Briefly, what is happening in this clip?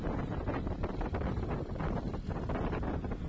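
Traffic noise heard from inside a moving vehicle: the steady rumble of its engine and tyres, with other cars and motorcycles on the road.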